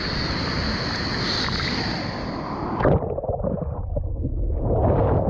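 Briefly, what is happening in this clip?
Sea water rushing and splashing close around a GoPro in the surf.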